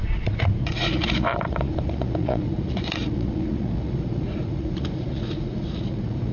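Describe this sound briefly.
A few sharp knocks and bumps of handling close to the microphone.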